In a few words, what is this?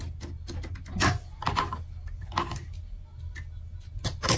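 sewing machine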